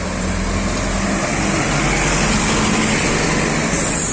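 A bus driving past close by, its engine running and growing louder over the first couple of seconds as it draws near, then holding steady as it passes alongside.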